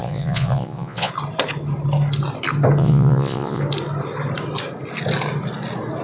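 People eating: crunching on fried crackers (kerupuk) and chewing, with spoons clicking and scraping on earthenware plates as irregular sharp clicks, over a steady low hum.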